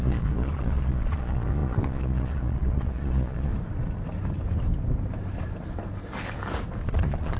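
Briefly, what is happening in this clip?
A small vehicle driving over a dirt farm lane, with a steady low hum and wind on the microphone.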